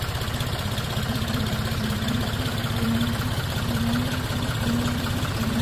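Tractor diesel engines running hard under load in a tractor tug-of-war, with a steady, rapid low firing beat that grows slightly louder toward the end.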